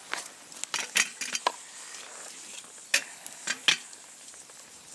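Metal clinking of a spoon stirred and tapped in a tin mug: a few sharp clinks in the first two seconds, then three more between three and four seconds in.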